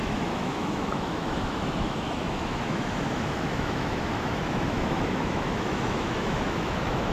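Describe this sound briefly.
Steady rushing of a glacial meltwater stream, with gusts of wind buffeting the microphone.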